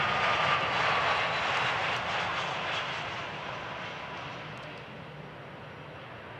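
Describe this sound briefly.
Jet airliner engines passing close by: a loud roar with a high whine that slides down in pitch as the aircraft goes past.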